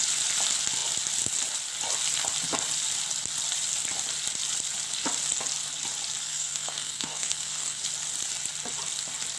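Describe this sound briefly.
Sliced onions, garlic, dried red chillies and curry leaves sizzling in hot oil in a kadai as they are sautéed, stirred with a wooden spatula that clicks and scrapes against the pan now and then.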